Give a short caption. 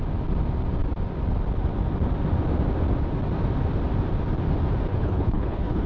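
Steady wind rush on the microphone mixed with a motor scooter's engine held at about 110 km/h top speed, with a faint constant whine over the low rumble.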